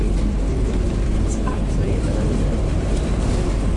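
Steady low rumble inside a moving bus: engine and road noise carried through the cabin.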